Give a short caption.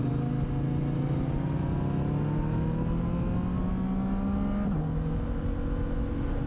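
A motor vehicle's engine running while it drives.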